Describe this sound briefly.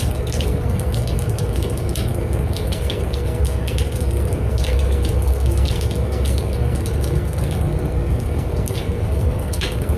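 Steady rain falling, with frequent single drops dripping close by and a low rumble underneath.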